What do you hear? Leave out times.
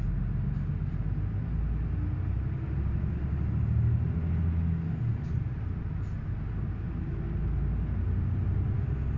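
Bus engine and road noise heard from inside the cabin as the bus pulls away.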